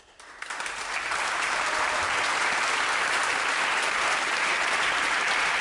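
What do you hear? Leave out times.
Audience applauding.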